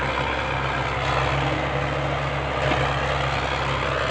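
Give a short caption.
Diesel engines of a Komatsu mini excavator at work and a six-wheel dump truck beside it, running with a steady deep drone.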